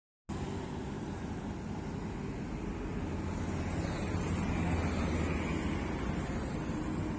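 John Deere 5036 D tractor's diesel engine running steadily, with wind noise on the microphone. The sound starts and cuts off abruptly.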